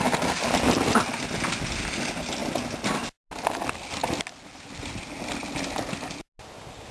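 Mountain bikes riding past on a dirt and stone trail: knobby tyres crunching and rattling over rocks and loose ground, with knocks and clatter from the bikes. The sound cuts out completely for a moment twice.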